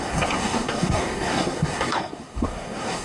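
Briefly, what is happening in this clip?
Footsteps along the aisle of an airliner's passenger cabin.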